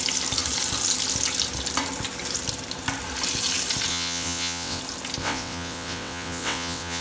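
Potato-corn-cheese tikkis deep-frying in hot oil in a wok: a steady sizzling hiss that slowly eases, with a few sharp clicks, while the tikkis, golden on one side, are turned with a slotted steel spatula.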